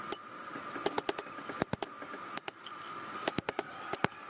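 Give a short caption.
Short stainless steel tube pieces clinking and tapping against each other and the board as they are handled and laid out, many sharp metallic clicks in quick, irregular clusters.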